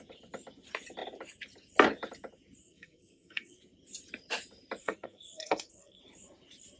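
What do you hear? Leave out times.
Metal clicks and clinks as gears and shaft parts are handled and worked loose inside an opened Yamaha RX100 engine case.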